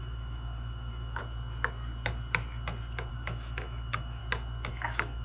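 A metal spoon stirring water in a cup, clinking against the cup's side: one clink, then a steady run of about three clinks a second from about one and a half seconds in, over a steady low hum.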